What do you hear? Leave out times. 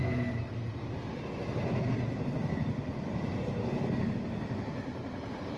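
A Class 66 diesel freight locomotive.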